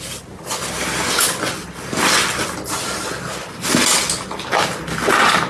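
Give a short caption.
Foamy green slime packed with small beads being pressed and squeezed by hand, giving irregular crackles and sharp pops.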